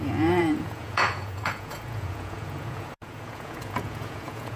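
A plate and a cooking utensil clinking against a stainless-steel pot as chicken pieces are tipped in: two sharp clinks about a second in, then a few faint knocks near the end, over a low steady hum.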